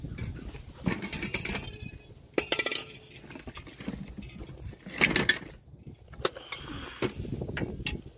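Loose metal parts clinking, knocking and scraping as they are handled, in irregular bursts with the loudest clatter about halfway through.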